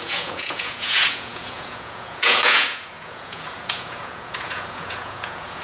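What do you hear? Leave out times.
Socket ratchet and steel parts of a VW 002 transaxle gear carrier clicking and clanking in short separate bursts as the shift fork bolts are worked loose.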